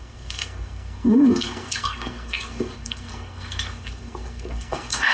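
Mouth sounds of someone eating salted lime pulp: small wet chewing clicks and squishes, a short hummed sound about a second in, and a louder noisy burst near the end.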